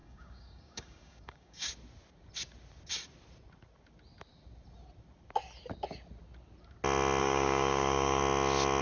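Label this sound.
air compressor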